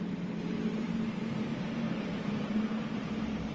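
Steady background noise, an even hiss with a low constant hum beneath it.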